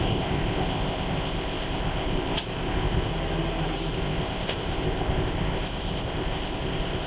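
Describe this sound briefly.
A steady low hum, with a few light clinks of a ceramic bowl being handled while raw chicken pieces go in for marinating.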